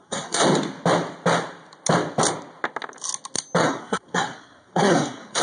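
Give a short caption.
Rapid gunfire.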